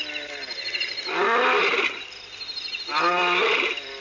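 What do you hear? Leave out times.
A lion roaring.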